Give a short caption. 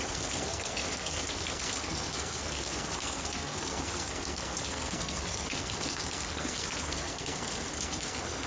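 Hard rain falling steadily, a dense hiss of countless drops ticking on hard surfaces, with no thunder.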